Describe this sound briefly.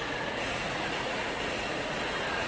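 A steady, even rush of indoor background noise with a murmur of distant voices.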